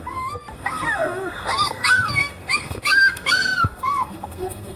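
A dog whimpering and whining in a quick string of short, high-pitched calls, each rising and falling, about two a second, with a brief gap about four seconds in.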